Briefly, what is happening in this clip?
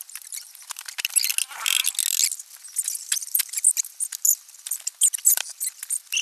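Piston being fitted into a diesel engine block: light metallic clicks and squeaks from the piston ring compressor and piston.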